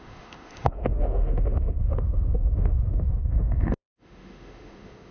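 Water sloshing and splashing right at the microphone as a small jack pike is let go by hand in the shallows. The sound is loud, low and muffled, with small splashy clicks through it, from about a second in until it cuts off suddenly about four seconds in. After the cut comes a steady, quieter outdoor hiss.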